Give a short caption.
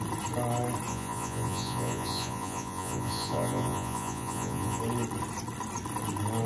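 Hand-cranked Wimshurst machine running.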